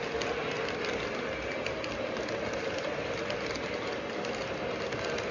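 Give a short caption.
O-scale model passenger cars rolling past on track: a steady rumble of wheels with many quick light clicks.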